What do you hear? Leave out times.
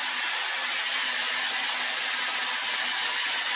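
Makita electric heat gun running steadily: a blower rush with a low motor hum and a thin high whistle, as it heats old paint so it can be scraped off.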